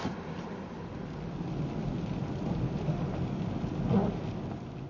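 Car driving on a wet road, heard from inside the cabin: a steady low rumble with the hiss of tyres on wet pavement, and a bump about four seconds in.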